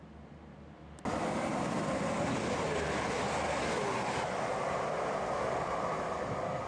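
A passenger train passing close alongside a station platform: a loud, steady rush of wheels on rail with a faint whine, lasting about six seconds and cutting in and out abruptly.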